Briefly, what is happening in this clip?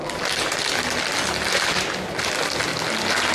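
Clear plastic packaging bag around a squishy toy crinkling as it is handled and turned in the hands, in irregular rustling bursts.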